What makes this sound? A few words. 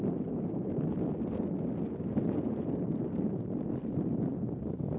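wind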